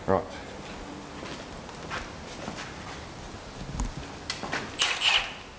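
Hand work on a 4WD's front suspension: a few scattered light metal knocks, then a short burst of clattering and scraping near the end as parts and tools are handled.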